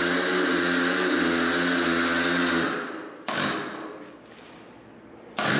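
Electric hoist of an overhead shop crane running steadily as it lifts, then stopping about three seconds in. Two sudden knocks follow, each ringing and fading over about half a second.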